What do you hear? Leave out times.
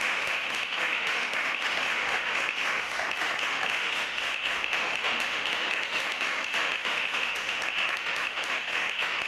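Audience clapping at a curtain call.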